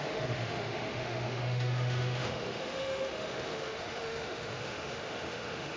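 Steady mechanical whirring of a zip line trolley's pulleys running along the steel cable, with a low hum that swells briefly one and a half to two and a half seconds in.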